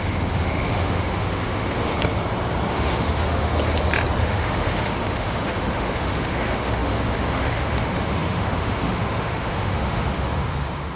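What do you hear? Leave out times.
Steady outdoor background noise.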